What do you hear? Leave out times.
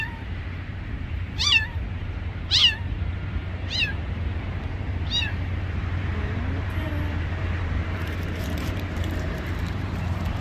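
Stranded kitten mewing.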